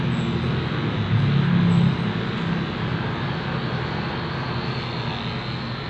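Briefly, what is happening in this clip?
Corded electric dog clippers running with a steady low hum as they shave a dog's coat, swelling a little at times.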